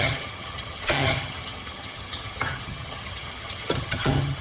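Kitchen knife chopping through eggplant onto a plastic cutting board: five sharp chops at an uneven pace. The first two are the loudest, there is a faint one midway, and two come close together near the end.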